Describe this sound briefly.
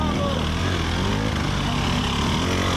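Several enduro motorcycles revving hard and in bursts as they climb a steep slope, their engine pitch rising and falling again and again. Voices shout over the engines.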